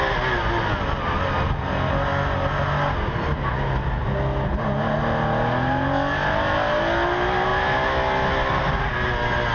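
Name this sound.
car engine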